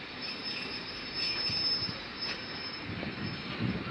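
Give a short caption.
Passenger coaches rolling slowly past.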